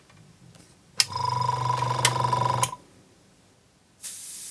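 Iwata Smart Jet Pro oil-less single-piston compressor switching off with a click, starting again with a click about a second in, running with a steady hum for a second and a half, then cutting out again. This on-off switching is its automatic on/off control. A steady hiss of air starts near the end.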